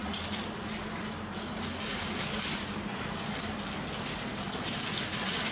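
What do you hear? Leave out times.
Crinkly, irregular rustling and crackling of thin plastic food-prep gloves as hands handle rice paper and ingredients, over a faint steady hum.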